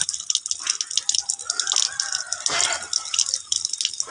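Water running from a plastic outdoor tap and splashing onto a wet concrete slab as hands are washed under the stream, with a steady patter of irregular drips and spatters.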